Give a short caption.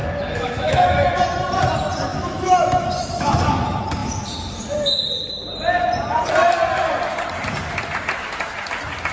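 A basketball being dribbled and bounced on a wooden court during play, repeated thuds echoing in a large sports hall, with players' voices calling out over them.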